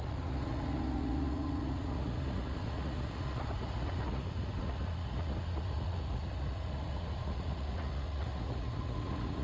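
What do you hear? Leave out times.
BMW R 1200 GS boxer-twin engine running steadily at road speed, with wind and road noise over it.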